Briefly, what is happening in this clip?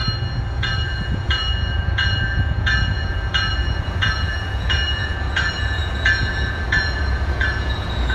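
MBTA commuter train passing.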